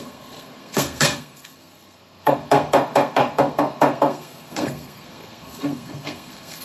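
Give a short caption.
Soft-faced mallet knocking on a cast-iron milling vise to shift it into position: a few single knocks.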